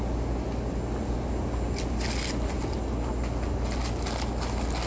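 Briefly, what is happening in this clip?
Eating noises.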